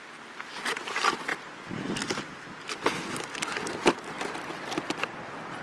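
Irregular crunching footsteps on a stony shore, with sharp clicks among them.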